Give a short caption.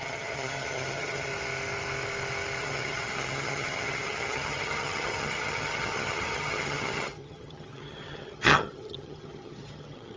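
Small cordless drill running steadily as it gently bores a pin hole through the wall of a cow-horn powder horn near its base plug.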